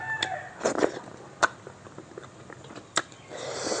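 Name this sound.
rooster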